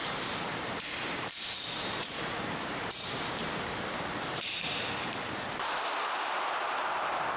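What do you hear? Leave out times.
Gunshots echoing in an indoor shooting range.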